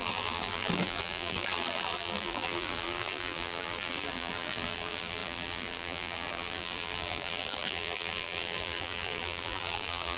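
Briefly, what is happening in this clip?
Small rocky creek trickling over stones, a steady watery hiss, with a few scattered light clicks and knocks.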